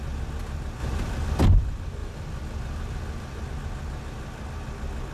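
A car door slammed shut about one and a half seconds in, a single heavy thud, over the steady low rumble of the car's engine idling.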